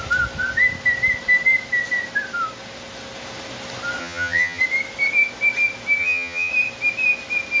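A man whistling toward a caged cockatiel to get it to copy him: two long, wavering whistled phrases, the first dropping away at its end, the second climbing and held higher.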